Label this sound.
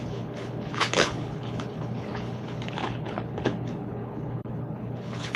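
bubble wrap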